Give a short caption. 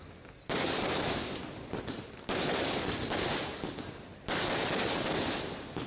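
Fireworks going off.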